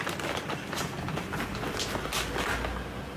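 Small crinkles and light clicks from hands handling things on a kitchen counter, with a couple of sharper clicks about two and a half seconds in.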